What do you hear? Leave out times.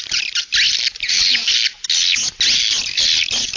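Swallows twittering.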